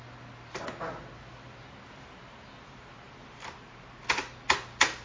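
Plastic visor of a full-face motorcycle helmet clicking through its detent positions as it is moved by hand. There are a couple of softer clicks about half a second in, then three sharp clicks in quick succession near the end, over a steady low hum.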